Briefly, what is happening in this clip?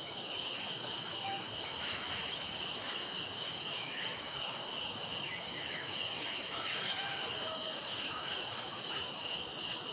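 Steady chorus of forest insects: several shrill high-pitched tones held without a break.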